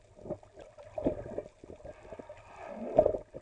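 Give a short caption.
Muffled underwater sound from a camera submerged in the sea: water moving and gurgling around it in uneven swells, with a few dull knocks.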